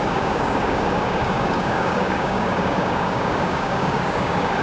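Steady car noise heard from inside the cabin.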